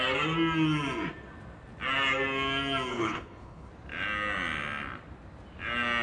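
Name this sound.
elk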